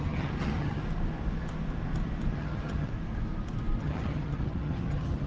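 Covered shopping-arcade ambience: a steady low hum with a run of light, sharp ticks at irregular spacing, roughly two a second.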